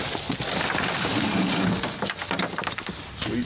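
A dwarf Alberta spruce with its root ball being heaved into a wheelbarrow: branches rustling and loose soil pattering and spilling onto the tray and driveway, with scattered sharp knocks.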